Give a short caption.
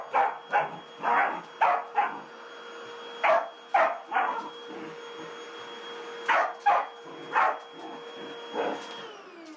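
Corgi barking repeatedly at a running stick vacuum cleaner.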